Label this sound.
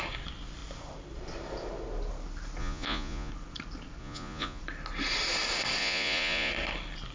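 vape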